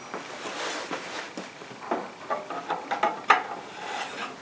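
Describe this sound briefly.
Handling noise from a maple board and metal fittings on a stopped table saw.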